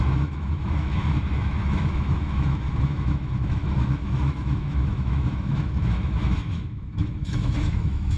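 Schwarzkopf Jet Star roller coaster car running on its steel track, a loud continuous rumble of wheels on rail heard from on board. The rumble eases a little near the end as the car comes into the brake run before the station.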